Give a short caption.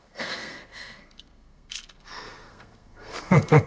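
A person breathing heavily and unsteadily.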